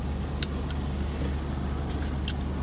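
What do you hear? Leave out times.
Chewing and biting, with small scattered clicks from the paper wrapper and foil pan being handled, over a steady low hum in the car's cabin.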